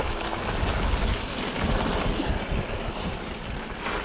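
Wind rumbling on the microphone over the steady crunch and hiss of an e-bike's fat tyres rolling across wet gravel and puddles.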